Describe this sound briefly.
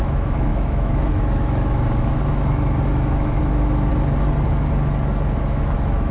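2022 Kawasaki KLR650's single-cylinder engine running at a steady cruise, with road and wind noise from riding a gravel road.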